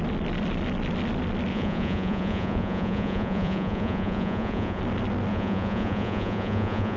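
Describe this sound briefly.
A 1985 Suzuki GS700ES motorcycle's air-cooled inline-four engine running at a steady cruising pace, heard from on board the bike.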